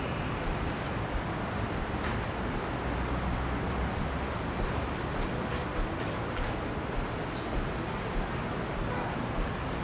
Ln., Jingping Rd., Zhonghe Dist., New Taipei City - Walking in a small alley
Walking in a small alley, Sony ECM-MS907, Sony Hi-MD MZ-RH1